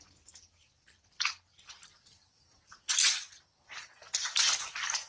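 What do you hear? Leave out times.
Leafy tree branches rustling and crackling in irregular bursts as a young monkey climbs through them.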